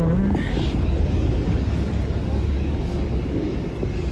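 Outdoor city-square ambience: a steady low rumble of street noise, with a brief snatch of a voice right at the start.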